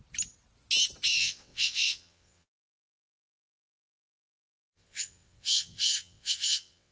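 Partridge calling: two bouts of harsh, rasping notes, four or five short notes in each, the second bout starting about four and a half seconds in.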